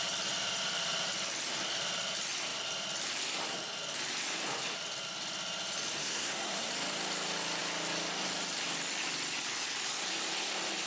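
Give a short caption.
5 hp Kawasaki small gasoline engine running steadily at speed on a homemade disc-brake dyno.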